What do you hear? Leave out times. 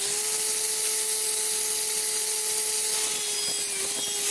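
Maktec angle grinder with a wire brush wheel running and scrubbing rust off the metal gear-housing cover of an antique breast drill. A steady motor whine briefly dips in pitch several times, over a constant hiss of wire on metal.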